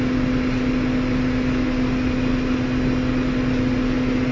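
A steady low electrical hum with a faint even hiss underneath.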